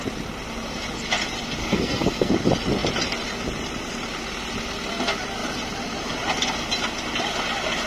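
Dump truck's engine running steadily while its bed tips up and dumps a load of dirt and rock, with a louder stretch of low rumbling about one and a half to two and a half seconds in.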